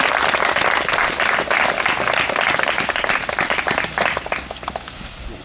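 Crowd of guests applauding, a dense patter of many hands clapping that thins out and dies away near the end.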